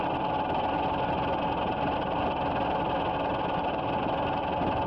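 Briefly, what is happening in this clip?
Truck-mounted manure spreader running steadily, its engine and drive turning the twin spinner discs of a spinner attachment, with a steady whine over the engine noise.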